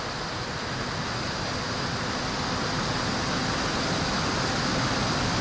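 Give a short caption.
Steady rushing of airflow with the faint hum of the electric motor and propeller, picked up by a camera riding on a fixed-wing FPV model plane in flight.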